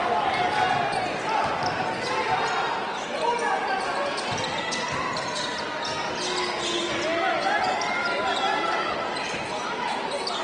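Basketball arena sound: a crowd murmuring with scattered voices and shouts, and a basketball being dribbled on the hardwood court, heard as repeated short bounces.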